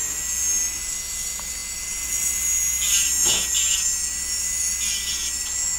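Electric nail drill (e-file) running with a steady high whine, its bit making a few brief grinding passes over the gel nail at the cuticle area.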